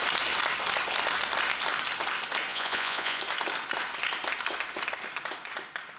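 Audience applause: many people clapping in a dense patter that fades away near the end.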